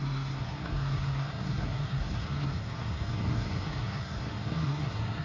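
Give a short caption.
Combine harvester's diesel engine and threshing machinery running steadily while it harvests grain, growing louder as it comes up to and passes close by.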